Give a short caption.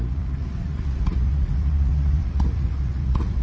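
Steady low rumble in the background, with a few sharp ball taps on the clay.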